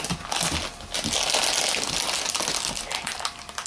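Foil blind bag crinkling and crackling as it is twisted and pulled by hand in an attempt to tear it open, in irregular crinkles that are busiest about one and a half seconds in and thin out near the end.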